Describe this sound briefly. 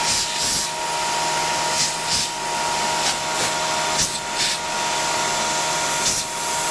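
An end mill on a CNC Bridgeport mill cutting 1/16-inch aluminum sheet, giving a steady whine, with a handheld air blow gun hissing at the cut to clear chips. The high-pitched hiss swells and drops repeatedly.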